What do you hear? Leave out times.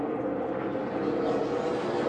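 NASCAR Xfinity Series stock car V8 engines running flat out around the track, a steady drone.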